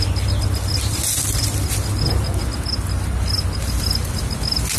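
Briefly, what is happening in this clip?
Insect chirping with a steady, evenly pulsed high note throughout, and small birds giving short runs of high chirps several times.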